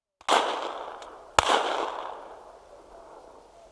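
Two shotgun shots at a sporting clays station, about a second apart, each trailing off in a long echo across the open field.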